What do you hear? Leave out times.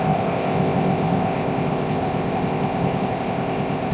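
Steady machine hum with a few fixed pitched tones, unchanging throughout.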